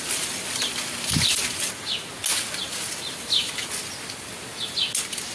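Hand pruning secateurs snipping through grape-bunch stems: two sharp clicks, the louder about two seconds in and another near the end, over faint high bird chirps.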